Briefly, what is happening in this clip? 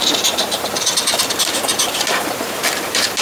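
Two ferrets scrambling over spiral notebooks: an irregular patter of claws scratching and clicking on the paper covers, with the notebooks rustling and knocking as the ferrets push against them.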